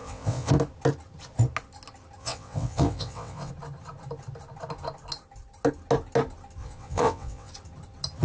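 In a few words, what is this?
nut driver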